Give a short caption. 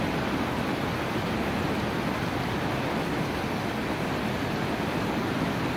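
Heavy rain falling steadily: a dense, even hiss with no single drops or other events standing out.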